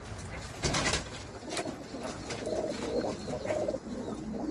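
Domestic tumbler pigeons cooing in their loft, a low warbling that goes on from about two seconds in. A short noisy burst about a second in.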